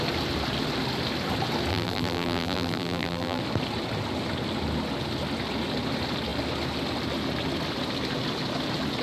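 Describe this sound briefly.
Small garden-pond waterfall trickling and splashing steadily into a koi pond.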